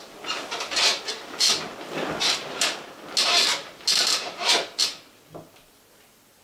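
Duvet and bedding rustling in a run of short bursts as someone shifts and turns over in bed, stopping about four and a half seconds in, followed by one small tap.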